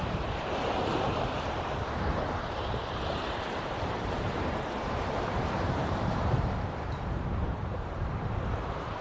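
Small Mediterranean waves breaking and washing up a sandy beach, swelling and ebbing every few seconds, with wind rumbling on the microphone.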